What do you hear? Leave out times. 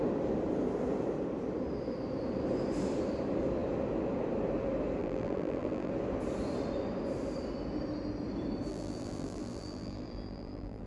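New York City subway trains: a (2) express train of R142 cars runs through on the express track while a (1) local train of R62A cars pulls into the station, its motor whine falling in pitch as it brakes.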